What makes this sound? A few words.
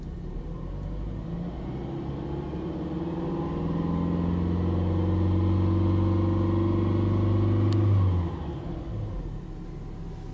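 car engine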